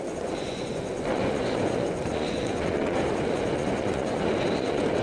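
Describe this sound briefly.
Wind noise on a cycling camera's foam-covered microphone at riding speed.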